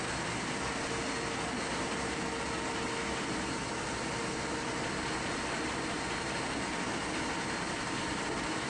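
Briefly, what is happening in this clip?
Moll folder-gluer running at production speed, about 40,000 cartons an hour, as carton blanks feed through its belts and rollers. It makes a loud, steady mechanical whir with a faint hum that fades in and out.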